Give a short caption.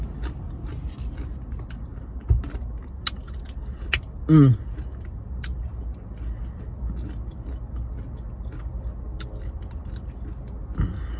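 A person chewing and crunching a mouthful of chips and bean dip, with sharp mouth clicks scattered throughout.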